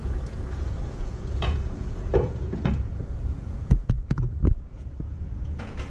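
Wooden spatula stirring sweet and sour sauce and fish in a frying pan, the sauce sizzling over a steady low rumble. Several sharp knocks follow, a cluster about three and a half seconds in as a lid is set on the pan.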